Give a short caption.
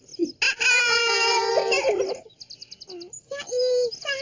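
Several drawn-out, high-pitched vocal calls, each held steady on one pitch.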